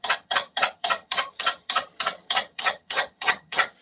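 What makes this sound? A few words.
horn scraping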